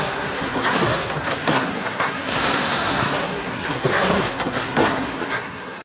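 Stretcher leveler and roll feed line running sheet metal through its rollers at speed: steady loud machine noise with a steady hum, broken by several short bursts of high hiss. It cuts off abruptly near the end.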